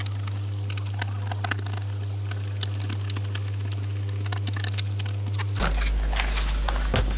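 Small clicks and taps of hands handling a portable cassette recorder's metal cover and tightening its cover screw with a screwdriver, with one sharper click about three-quarters of the way through.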